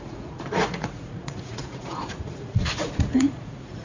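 Handling noise from craft materials on a table: a brief rustle about a second in, then two soft knocks close together near three seconds in, as the canvas board is moved and picked up.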